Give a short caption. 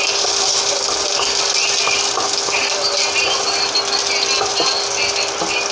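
Sliced onion rings sizzling and crackling in a little hot oil in a nonstick wok, with a nylon spatula scraping and tapping against the pan as they are stirred. A faint steady hum runs underneath.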